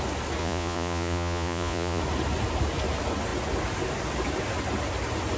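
Steady, even rush of water from a backyard pool's rock waterfall splashing into the pool.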